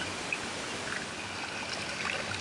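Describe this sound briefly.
Choppy seawater sloshing and gurgling against the hull of a skin-on-frame Greenland kayak, with irregular louder splashes from paddle strokes and waves.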